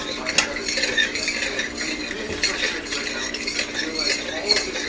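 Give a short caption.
Metal whisk clinking and scraping against the inside of a stainless steel pot in quick irregular ticks, whisking broth into a butter-and-flour roux to thicken it without lumps.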